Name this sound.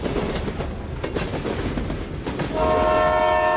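train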